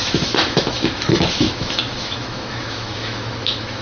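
A kitten pouncing and tumbling on a hardwood-style floor while grappling a feather toy: a flurry of quick taps, scrabbles and thumps over the first couple of seconds, then one sharp tap near the end.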